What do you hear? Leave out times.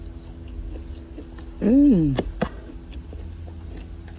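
Someone chewing a mouthful of food.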